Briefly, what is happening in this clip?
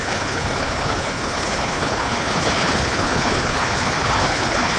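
Heavy tropical downpour: a steady, dense hiss of rain, with water pouring off the edges of umbrellas and awnings.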